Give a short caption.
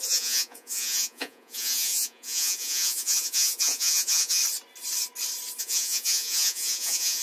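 Hand trowel scraping across wet, freshly poured concrete in many short, irregular strokes as the slab is finished.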